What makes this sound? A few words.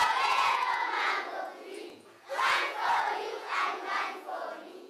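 children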